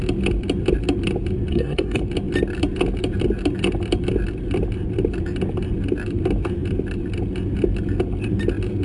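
Bicycle rolling along a paved road, heard through a camera mounted on the bike: a steady low rumble from the tyres and road, with a constant rapid, irregular clicking and rattling as the bike and mount jolt over the surface.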